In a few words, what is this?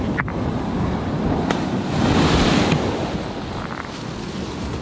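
wind and surf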